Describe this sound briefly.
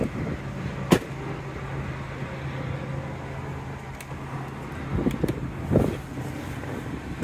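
Lincoln Mark LT pickup's 5.4-litre V8 idling with a steady low hum, heard through the open driver's door.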